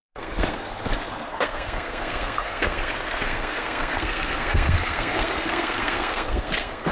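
River water flowing past the bank, a steady rushing hiss, with a few footsteps and light knocks on a dirt path in the second half.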